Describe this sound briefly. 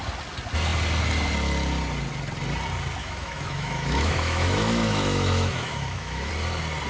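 Small motorcycle engine revving up and down as the bike, loaded with several riders, is ridden slowly over rocks through a shallow river.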